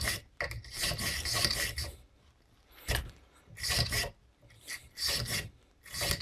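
Brass bore brush scrubbing through the chambers of a stainless Taurus revolver's cylinder, its wire bristles rasping against the steel in short back-and-forth strokes about once a second, loosening fouling from shooting. A single sharp click comes about two and a half seconds in.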